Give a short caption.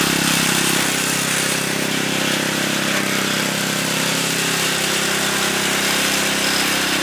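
Small gasoline lawnmower engine on a homemade robotic mower running steadily.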